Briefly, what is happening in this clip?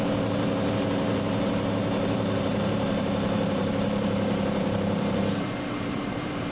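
Scania R114 380 truck's 11-litre straight-six diesel running steadily, heard from inside the cab.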